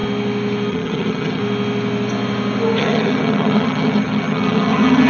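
Spindle of a 3636 CNC router running after the job is started, a steady hum of several tones. About five seconds in it gets louder as one lower tone strengthens.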